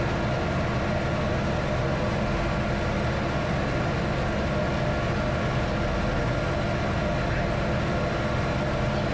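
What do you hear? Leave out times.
Steady drone of running engine-room machinery: an even mechanical noise with several fixed hums, unchanging throughout, with no tool knocks or clinks standing out.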